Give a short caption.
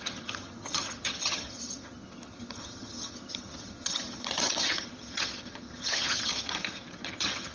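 Protective paper wrap being peeled and torn off an iPad mini as it is lifted from its box: uneven rustling and tearing with small clicks and taps of handling.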